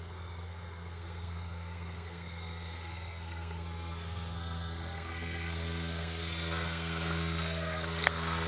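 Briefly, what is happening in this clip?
Electric motor and three-blade propeller of a 1.47 m RC F4U Corsair model coming in to land, a whine that grows louder and falls in pitch, over a steady low hum.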